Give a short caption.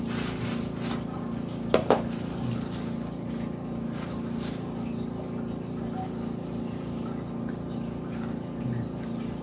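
Steady background hum and hiss with a few faint rustles.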